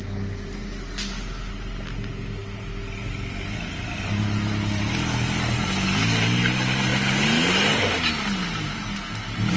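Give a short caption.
Straight-axle Toyota crawler's engine revving hard in repeated rises and falls as it climbs out of a mud hole.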